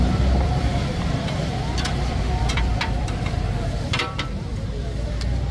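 Steel spatulas clanking and scraping on a large iron tawa of frying mutton liver, with several sharp metallic strikes about one and a half to four seconds in. Underneath runs a steady low rumble with crowd chatter.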